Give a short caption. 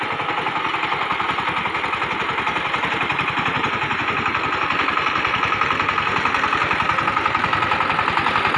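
The 20 hp single-cylinder diesel engine of a SIFANG walking power tiller running steadily under load as it pulls its plough share through flooded paddy mud, puddling the field.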